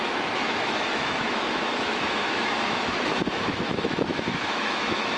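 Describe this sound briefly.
Steady running noise of a fishing boat's engine mixed with wind and water noise.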